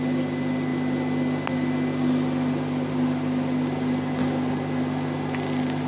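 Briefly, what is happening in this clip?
Steady electric hum and hiss of a Red Sea Max 130D reef aquarium's built-in pumps and fans running, with about five short sharp clicks scattered through it.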